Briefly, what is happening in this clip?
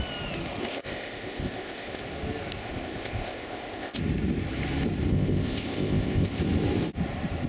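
Outdoor beach ambience of wind, surf and indistinct crowd chatter.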